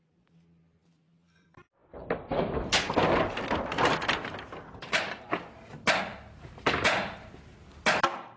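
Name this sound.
roof tiles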